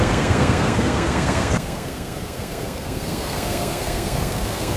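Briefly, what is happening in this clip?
Ocean waves breaking against a rocky shore.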